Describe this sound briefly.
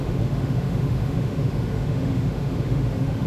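Steady low mechanical hum of room background noise, unchanging throughout.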